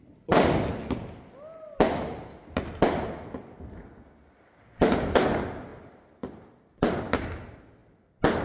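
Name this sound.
fireworks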